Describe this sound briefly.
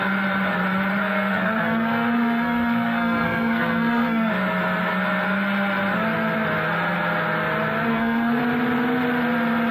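FPV quadcopter's brushless motors and propellers whining, the pitch stepping up and down as the throttle changes.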